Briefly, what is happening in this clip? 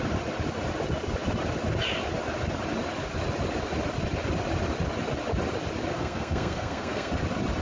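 Steady rushing background noise with a low rumble.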